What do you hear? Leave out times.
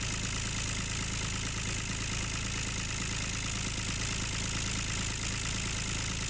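A tractor engine running steadily with a fast, even pulsing.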